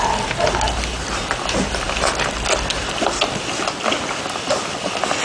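Five-week-old Great Pyrenees puppies nursing from their mother: irregular small wet sucking and smacking clicks, a few a second.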